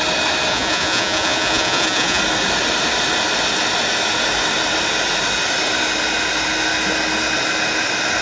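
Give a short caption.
Trim-router spindle of a hobby CNC router running at high speed while a quarter-inch upcut end mill mills a 6061 aluminum plate in shallow passes: a steady high whine over cutting noise.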